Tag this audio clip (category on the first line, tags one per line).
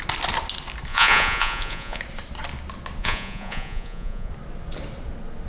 Sound effects > Objects / House appliances
basement
closing
door
doors
opening